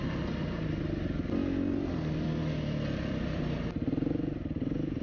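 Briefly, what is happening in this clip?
Dual-sport motorcycle engine running while riding a dirt singletrack trail, its pitch rising and falling as the throttle is worked.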